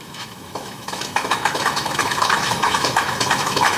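An audience clapping. The applause starts under a second in and grows fuller about one and a half seconds in.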